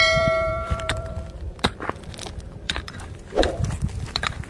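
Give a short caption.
Knocks and scrapes of a hand tool working a planting pit in stony soil.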